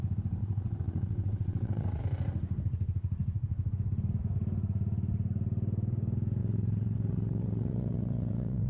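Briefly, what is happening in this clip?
Motorcycle engine running steadily as it is ridden, heard from on the bike.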